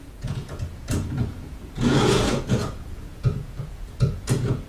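Chainsaw chain being hand-sharpened with a 2-in-1 file sharpener, its round and flat files drawn across the cutters of an Oregon saw chain. A series of uneven file strokes, the longest about a second long starting about one and a half seconds in. The chain is being sharpened because it had gone badly dull.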